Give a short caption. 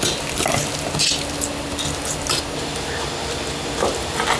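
Raw chicken being threaded onto yakitori skewers by hand: irregular small clicks and taps.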